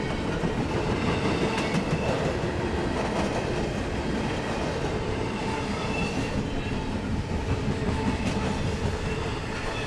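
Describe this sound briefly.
Double-stack intermodal container cars of a freight train rolling past close by: a steady, loud rumble and clatter of steel wheels on the rails.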